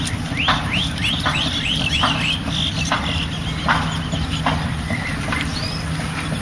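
Birds chirping: a quick run of short rising chirps about half a second in, then single chirps roughly once a second, over a steady low background noise.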